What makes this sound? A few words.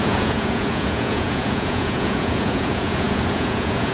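waterfall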